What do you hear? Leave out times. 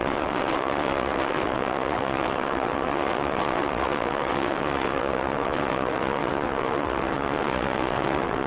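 Vintage metro train running at speed through a tunnel: a loud, steady rumble and clatter of steel wheels on rails, heard from inside the carriage.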